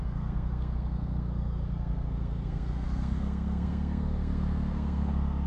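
TVS Ntorq 125 scooter's single-cylinder four-stroke engine running under way, with wind and road noise; its note rises a little about halfway through. It is running on the last of a measured one litre of petrol and is close to running dry.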